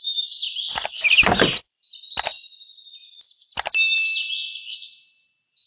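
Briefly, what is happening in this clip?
Small birds chirping in short repeated phrases, cut across by several sharp knocks and taps of wooden popsicle-stick fence pieces set down on the model's base.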